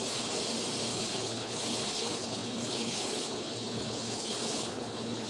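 Keihan 3000 series electric train standing at the platform: a steady low hum from the train under a loud hiss. From about one and a half seconds in, the hiss swells and fades roughly once a second.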